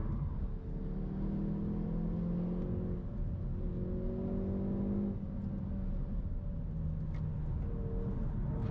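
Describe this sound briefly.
Hyundai i30 N's 2.0-litre turbocharged four-cylinder engine pulling hard at track pace, its pitch climbing through the revs and dropping at each gear change or lift, several times over, with a few short sharp clicks.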